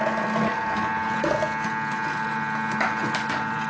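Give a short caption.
Thermomix food processor running its slicing attachment ('Découpe minute' cutter): a steady motor whine with a few sharp knocks as potatoes are pushed down the feed tube and cut into thin slices.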